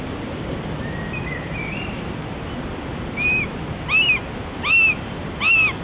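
Common buzzard chick calling: four short, rising-then-falling calls about three-quarters of a second apart, each louder than the last, after a few fainter thin notes.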